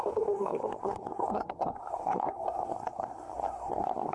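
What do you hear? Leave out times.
Muffled underwater sound picked up by a camera below the lake surface.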